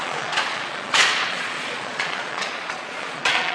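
Ice hockey play: a string of sharp clacks and knocks from sticks, puck and boards, the loudest about a second in with a short echoing ring.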